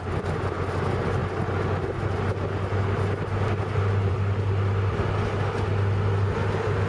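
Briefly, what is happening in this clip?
Steady rumble of a car driving at road speed, heard from inside the cabin: engine, tyres and wind noise, with a strong low hum.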